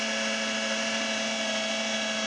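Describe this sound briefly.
Hand-held electric drill running steadily with a motor whine as it bores a 2 mm hole through a small piece cut from a mains-plug pin.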